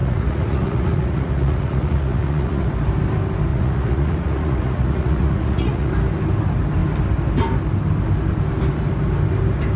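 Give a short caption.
Steady machinery hum.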